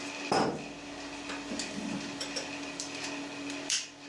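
A glass bottle set down with a knock on a wooden table about half a second in, then a sharp click near the end as a long utility lighter is sparked to light sambuca in a glass. A faint steady hum runs underneath.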